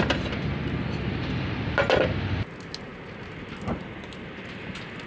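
Metal utensils clinking against a takoyaki plate while takoyaki cook: a couple of sharp clinks, then a louder cluster about two seconds in, then fainter scattered ticks. A steady low rumble under them cuts off suddenly partway through.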